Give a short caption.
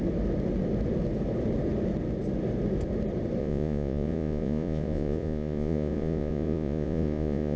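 Cabin rumble of an Airbus A321 slowing on the runway after landing: the landing gear rolling and the engines running, fading gradually as the aircraft decelerates.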